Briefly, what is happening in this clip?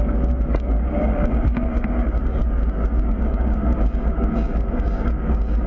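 Steady wind rumble and road noise picked up by a camera on a moving bicycle rolling over asphalt, with a faint hum that slowly rises in pitch and three sharp clicks.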